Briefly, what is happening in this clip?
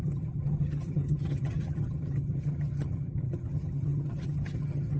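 Car driving on a dirt road, heard from inside the cabin: a steady low rumble of engine and tyres with uneven swells in loudness.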